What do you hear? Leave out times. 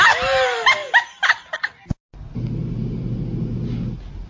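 Small dogs barking and growling.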